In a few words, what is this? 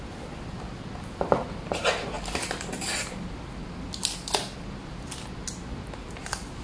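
paper bag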